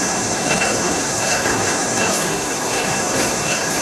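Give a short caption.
Locomotive running along yard track, heard from inside the cab.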